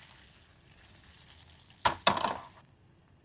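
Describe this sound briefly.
Sugar syrup caramelizing in a small enamel saucepan on a gas burner, with a few sharp clicks and knocks as the pan is handled.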